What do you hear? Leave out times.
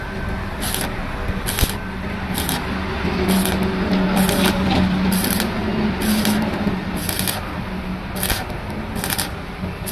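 Stick (shielded metal arc) welding on a truck's steel chassis frame: the arc crackling, with irregular sharp pops over a steady low hum, as a crack in the frame rail is filled with weld.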